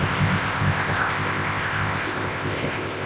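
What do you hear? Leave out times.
A car passing and driving away.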